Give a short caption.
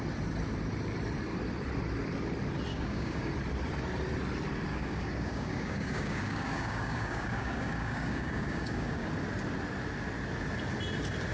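Busy road traffic passing close by: cars and motorbikes driving past with a steady rumble.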